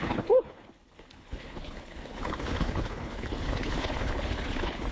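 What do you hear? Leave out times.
Mountain bike riding over a rough trail: a continuous rumbling, rattling noise from the bike and tyres.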